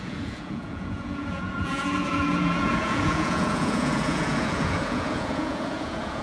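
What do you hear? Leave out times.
Double-deck regional train running past on the platform track, pushed by a DB class 112 electric locomotive.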